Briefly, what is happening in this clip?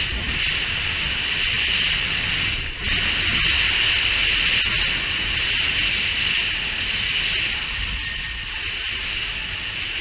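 Wind buffeting the camera microphone and skis hissing over groomed snow during a fast downhill run.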